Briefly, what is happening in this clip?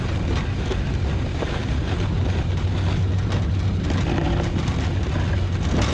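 The engine of the machine pushing a 16 ft Sno-Power plow runs steadily while the blade scrapes along pavement and shoves a pile of snow, with frequent rattles and clatter from the plow.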